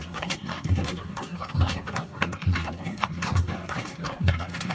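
Rooster pecking feed from a plastic bowl, its beak striking in quick irregular clicks. Under it a low thump repeats a little faster than once a second.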